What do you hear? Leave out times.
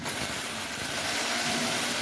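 Corded electric drill boring holes into a plastered masonry wall for wall-plug screws.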